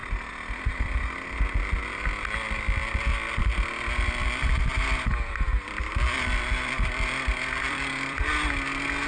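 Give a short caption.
Dirt bike engine revving up and down over and over as the bike rides around a motocross track, its pitch climbing and dropping through the corners. Heavy wind rumble buffets the helmet-camera microphone.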